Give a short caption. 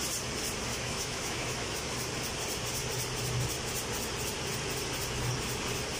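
A large pot of chicken stew simmering on the stove with a steady hiss.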